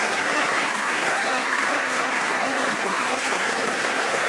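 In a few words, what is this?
applause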